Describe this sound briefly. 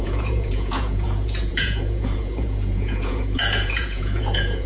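Metal fork clinking and scraping against a plate while noodles are twirled, three sharp clinks among fainter taps.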